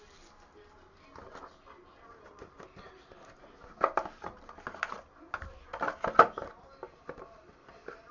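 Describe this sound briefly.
Cardboard trading-card boxes handled by hand: scattered knocks, taps and rustles as inner boxes are pulled out and set down on a tabletop mat.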